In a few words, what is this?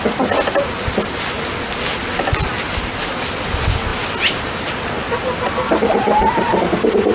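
chicken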